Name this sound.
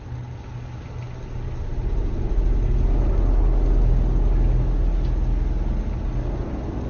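music drone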